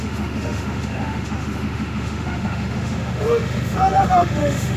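An engine running steadily at idle, a low even rumble, with people talking over it from about three seconds in.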